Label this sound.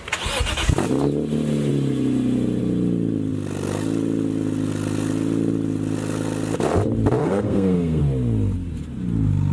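car engine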